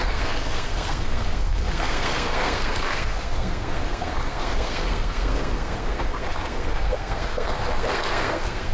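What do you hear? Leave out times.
Sea water rushing and splashing along the hull of a moving boat, with wind. The sound swells and fades irregularly.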